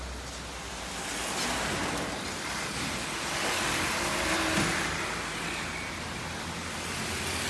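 Heavy trucks passing close by, their diesel engines and tyres rising and falling as they go past, followed by a stream of motorcycles.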